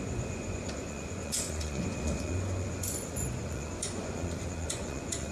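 A few sharp metallic clicks and clinks as the motorcycle's stock exhaust canister is handled and worked off its mount, over a steady low hum.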